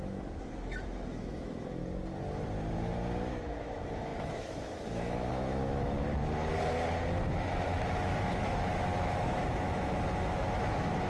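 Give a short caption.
Stock Peugeot 103 SP moped's 49 cc two-stroke single-cylinder engine running under way, its pitch rising and falling with the throttle.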